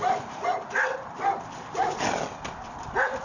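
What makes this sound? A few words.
dog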